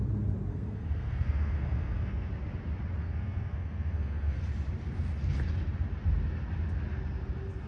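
Steady low rumble of nearby vehicle traffic, with the noise of a passing vehicle swelling about a second in.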